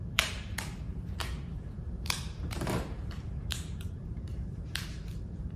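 A large communion wafer is snapped into small pieces by hand over a metal paten: about a dozen crisp snaps and clicks at uneven intervals, over a steady low room hum.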